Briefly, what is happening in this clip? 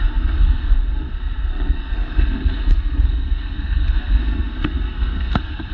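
Dogsled runners sliding steadily over a packed snow trail, a continuous rushing hiss, with wind rumbling on the microphone and a few faint ticks and knocks from the sled.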